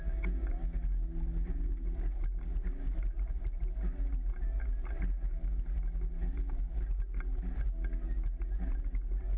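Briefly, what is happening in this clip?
Wind buffeting the microphone over the rush of water along the hull of an O'Day 25 sailboat heeled hard under sail at 6 to 7 knots.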